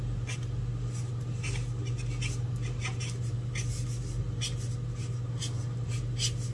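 Pen writing on paper: faint, short, irregular scratches of the tip as letters are formed, over a steady low hum.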